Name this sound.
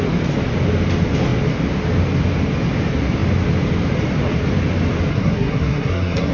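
kitchen ventilation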